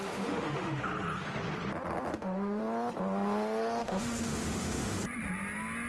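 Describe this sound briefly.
Highly modified 650 bhp four-wheel-drive Ford Fiesta rally car's turbocharged engine revving hard, its pitch rising and falling over and over, with tyres squealing through drifts. The sound changes abruptly several times as shots cut.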